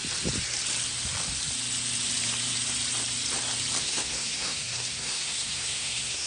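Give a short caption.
Water spraying in a steady hiss onto leafy plants and mulch, with a few soft knocks now and then.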